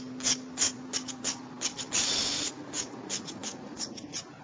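Mega Bloks toy engine and tender pushed along a tabletop, with short hissing puffs about three a second and one longer hiss about two seconds in.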